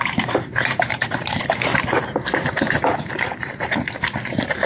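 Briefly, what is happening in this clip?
Dog eating egg and boiled rice from a plastic bowl: rapid wet smacks, licks and chewing, with its muzzle knocking against the bowl.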